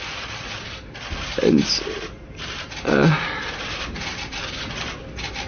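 A man crying and struggling to speak: one choked word, then sobbing breaths, over steady room noise.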